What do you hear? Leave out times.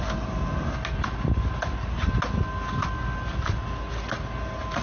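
Skateboard wheels rolling on concrete.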